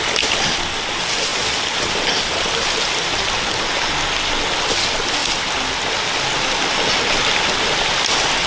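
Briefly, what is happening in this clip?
Machete chopping branches and brush, giving sharp chops at irregular intervals over a steady, loud rushing hiss.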